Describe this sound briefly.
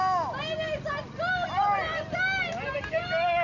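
Several high-pitched voices shouting and calling out in quick succession, words unclear, over a steady low hum.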